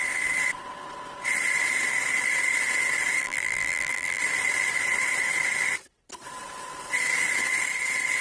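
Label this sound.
lathe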